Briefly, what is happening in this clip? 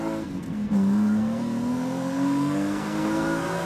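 BMW E36 M3's S52 inline-six revving hard, its pitch climbing and falling over and over with a few sharp drops, while the tires squeal and skid through a drift, heard from inside the caged cabin.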